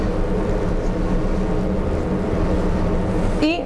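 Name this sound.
machine hum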